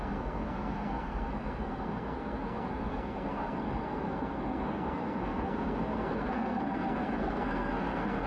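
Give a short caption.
Freight train rolling past, a steady, continuous rumble and rush of wheels on rail.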